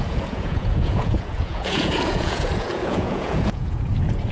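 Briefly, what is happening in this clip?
Wind buffeting the microphone and water washing against jetty rocks.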